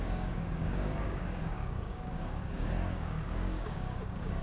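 KTM Duke motorcycle's engine running steadily at low speed in slow, dense city traffic, with the engines of the cars and scooters around it.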